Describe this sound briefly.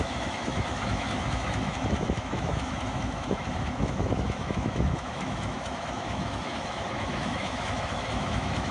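Pakistan Railways diesel locomotive's engine running as it pulls a passenger train out of the station. The engine sound grows steadily louder as the locomotive draws up and passes close by.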